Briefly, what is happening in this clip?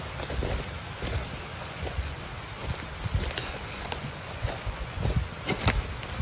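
Irregular footsteps on a forest floor, with short crunches and snaps of twigs and litter underfoot.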